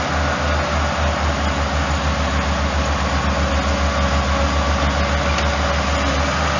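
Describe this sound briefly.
Diesel engine of an old Komatsu crawler bulldozer running as the dozer pushes gravel and soil.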